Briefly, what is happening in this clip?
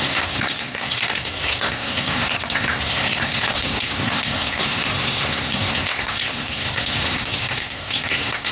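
Sliced onion and bacon sizzling and crackling in a hot nonstick frying pan, with many sharp pops through a steady hiss.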